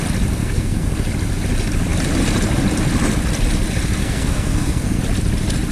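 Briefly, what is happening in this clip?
A steady low rumble of wind on the microphone, with small sea waves washing against shoreline rocks.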